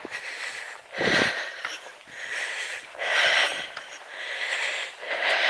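A person breathing audibly close to the microphone, about one breath a second, with a low thud about a second in.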